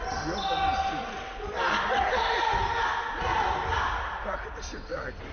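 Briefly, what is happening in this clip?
Live basketball game in a gym hall: the ball bouncing on the hardwood floor and footfalls, with players and spectators shouting.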